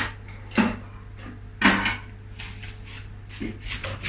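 A few short knocks and rustles of kitchen handling, like drawers or cupboards being opened and shut, over a steady low electrical hum.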